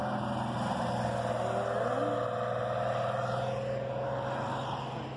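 Classic Porsche 911's air-cooled flat-six engine driving past, a steady engine note that fades as the car moves away near the end.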